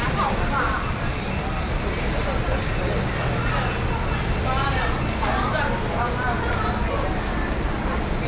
Ximending, Taipei City - soundwalk
walking from Ximen Station to Emei Street, Binaural recordings, Sony PCM D50 + Soundman OKM II